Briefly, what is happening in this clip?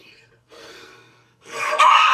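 A person's voice.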